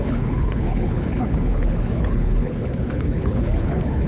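Indistinct voices and street noise picked up by a handheld phone microphone on the move, under a steady low rumble.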